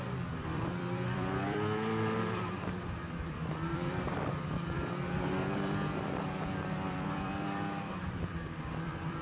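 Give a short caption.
Two-stroke snowmobile engine idling steadily.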